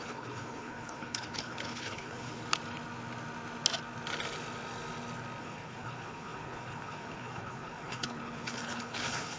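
Small circulation pump running with a steady hum, liquid and air flowing through its plastic tubing. A couple of sharp clicks come about two and a half and three and a half seconds in.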